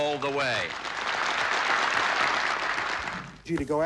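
Audience applause comes in about a second in, after a man's last spoken words, and dies away shortly before the end.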